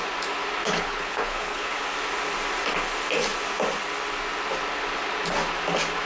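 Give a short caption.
Wooden spatula scraping and knocking against a frying pan as diced vegetables are stirred, in irregular taps. Under it runs the steady hum of the portable induction hob, which is a bit noisy while it heats.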